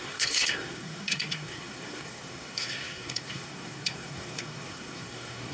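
Scattered light metallic clicks and taps as a brass brake-line adapter fitting is handled against a steel brake line while being lined up to thread into the master cylinder, over a faint steady low hum.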